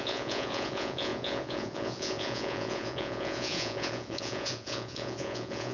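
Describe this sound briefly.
Hand-cranked honey extractor spinning honeycomb frames in its stainless steel drum to fling the honey out.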